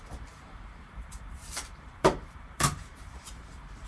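Trading cards in rigid plastic holders being handled and set down on a table: a brief rustle, then two sharp plastic taps about half a second apart.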